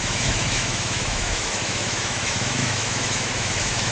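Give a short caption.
Steady tropical-depression rain falling on corrugated metal roofs, an even wash of sound with a low, uneven rumble underneath that is strongest in the first moment.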